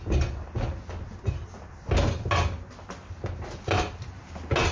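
Motorcycle tire knocking and thumping against its metal wheel rim on a manual tire changer as it is set on and pushed down by hand: a light knock about half a second in, then four sharp thumps in the second half.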